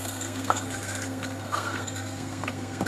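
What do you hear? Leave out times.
Metalworking tool noise.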